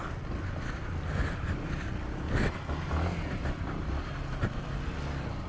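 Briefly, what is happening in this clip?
Yamaha dirt bike engine running under changing throttle while riding a motocross trail, heard from the bike itself.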